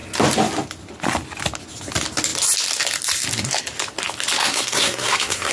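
Foil booster pack wrappers crinkling as they are torn open and handled: a dense, continuous run of crinkles, busiest from about two and a half seconds in.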